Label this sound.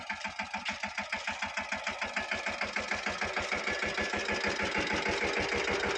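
tractor engine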